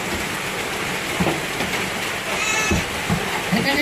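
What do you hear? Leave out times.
Goats bleating over a steady hiss.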